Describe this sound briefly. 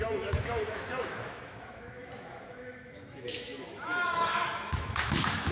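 Basketball bouncing on a hardwood gym floor during live play, with players' voices, all echoing in a large gym hall.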